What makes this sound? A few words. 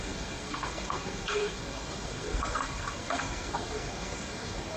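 mouse click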